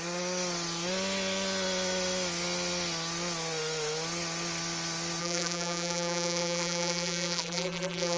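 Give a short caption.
Two-stroke chainsaw running at full throttle while cutting into the trunk of a large spruce tree.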